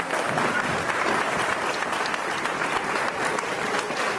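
A group of people clapping and applauding steadily, with many quick overlapping claps.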